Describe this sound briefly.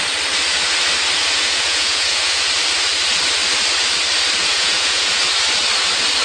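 Vapor abrasive blasting nozzle spraying crushed recycled glass and water onto old wood, stripping paint and stain: a loud, steady hiss.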